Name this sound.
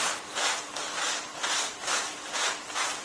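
cloth wiping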